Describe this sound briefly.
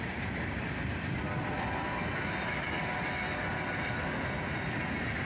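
Steady rushing wind noise on the microphone of a moving bicycle, mixed with the hum of tyres rolling on asphalt.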